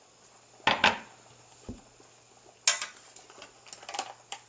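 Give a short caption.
Stainless steel tongs clicking and clinking against a wok and a plastic retort pouch as the pouch is gripped and lifted out of boiling water.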